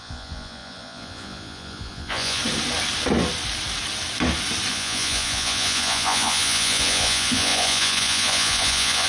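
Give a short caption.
Chicken and vegetable stir fry sizzling in a wok, stirred with a wooden spatula.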